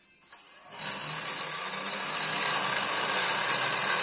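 Homemade electric jet engine's motor spinning up about half a second in and then running steadily at speed: a loud rushing hum with a thin high-pitched whine over it.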